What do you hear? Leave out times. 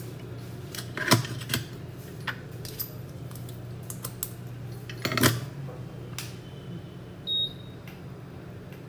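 Small metal tools clicking and tapping on a phone-repair workbench, a few sharp clicks standing out, over a steady low electrical hum.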